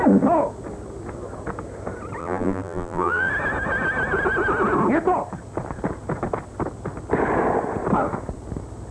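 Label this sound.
horse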